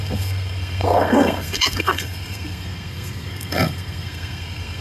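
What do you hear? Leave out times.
Tiny chihuahua puppy guarding a toy.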